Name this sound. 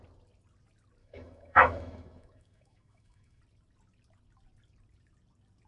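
food drop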